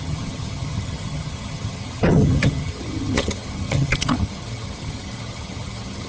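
A heavy thud with a low rumble about two seconds in, then a quick series of sharper knocks, over a steady hiss. This is an underground recording that the uploader labels as blasting work in a tunnel, recorded at 25 m depth.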